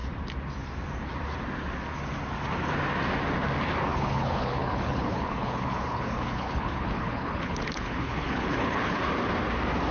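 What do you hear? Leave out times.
City street traffic: a steady low rumble with two cars passing, swelling and fading.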